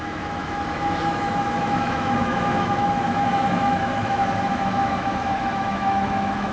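NJ Transit bilevel coaches rolling past, followed by the ALP-46A electric locomotive pushing at the rear, with a steady electrical whine that grows louder about a second or two in and holds as the locomotive goes by.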